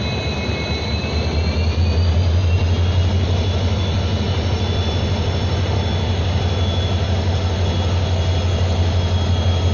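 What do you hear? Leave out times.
WAP-7 electric locomotive standing with its equipment running: a steady low drone over a hiss of rain.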